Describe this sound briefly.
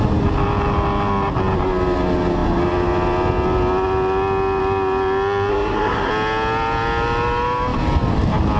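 Dwarf race car's motorcycle-derived engine running hard at high revs, heard from inside the car.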